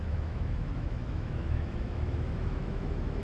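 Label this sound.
outdoor rumble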